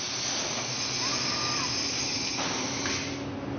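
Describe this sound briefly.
ESAB Pathfinder CNC plasma cutter cutting sheet metal: the plasma arc and its air make a steady, loud hiss.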